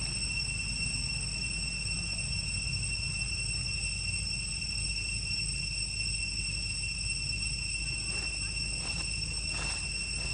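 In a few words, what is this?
insect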